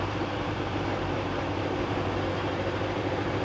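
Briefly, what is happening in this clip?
Motorcycle engine running at road speed, heard from the bike itself over wind and road noise, its pitch rising and falling gently with the throttle.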